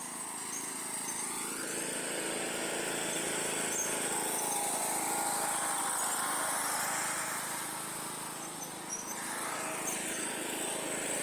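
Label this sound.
lawn mower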